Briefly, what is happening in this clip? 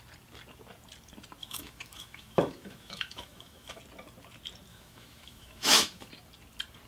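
A person chewing and biting food.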